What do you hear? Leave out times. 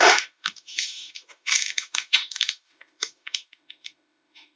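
Cardboard box of dishwasher tablets being handled and rummaged through, with the plastic wrappers of the tablets crinkling.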